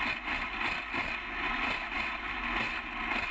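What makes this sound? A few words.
kart engine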